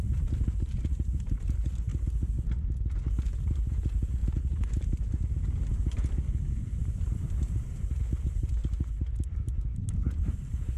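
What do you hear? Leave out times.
Mountain bike racing down a rough enduro trail, heard from an on-board camera: heavy wind rumble on the microphone and a constant fast clatter and knocking of the bike over the ground.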